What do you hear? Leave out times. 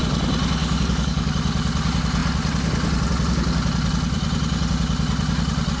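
Royal Enfield Continental GT 650's parallel-twin engine idling steadily, with a fast even pulse.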